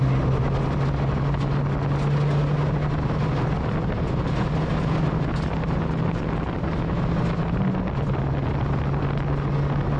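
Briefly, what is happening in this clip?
Ford Fiesta ST rally car engine, heard from inside the cabin, running hard on a gravel stage.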